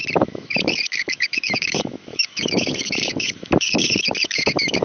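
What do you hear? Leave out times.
A screwdriver working against a Minsk 125 motorcycle engine's crankcase: scraping in short scratchy bursts, with many small clicks and taps in between.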